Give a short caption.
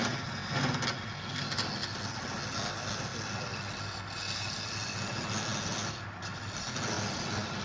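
Wood lathe running with a steady low hum while a flat steel scraper cuts the spinning wooden blank: a continuous rasping scrape of tool on wood.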